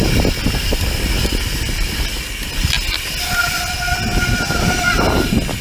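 Mountain bike brakes squealing: one steady pitched squeal lasting about two seconds, starting a little past the middle, just after a sharp click. Underneath is a constant low rumble of the tyres rolling down a dirt trail. The rider says it might be time for new brake pads.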